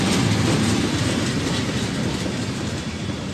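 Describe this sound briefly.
Freight train of flat wagons loaded with rails rolling past, a steady rumble of steel wheels on track.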